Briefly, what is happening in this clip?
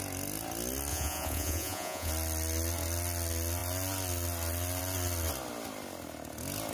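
Two-stroke chainsaw running at high revs while ripping lengthwise along a log. Its engine note wavers up and down as the chain loads and frees in the cut, over a steady hiss.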